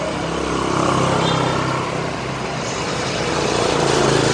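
Passing road traffic: a steady engine hum that swells twice, about a second in and again near the end, as vehicles go by.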